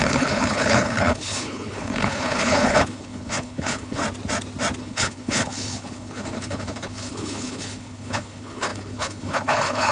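Felt-tip highlighter pen scratching faintly on paper: two longer strokes at first, then a run of short, quick back-and-forth strokes as a pattern is filled in.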